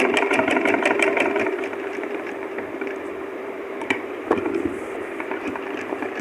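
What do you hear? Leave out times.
Sewing machine stitching with a fast, even needle clatter over a steady hum.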